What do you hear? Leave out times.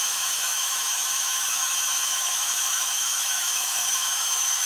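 Steady whirring noise with a thin high whine, unchanging throughout: a small motor or fan running.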